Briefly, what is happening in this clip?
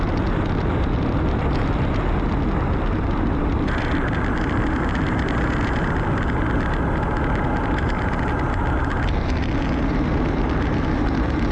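Motorcycle engine running at road speed.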